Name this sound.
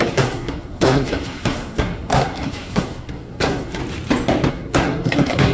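thumps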